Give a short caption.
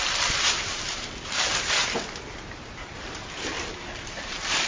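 Thin plastic shopping bag crinkling and rustling in irregular bursts as a cat wearing it around its body moves and squirms.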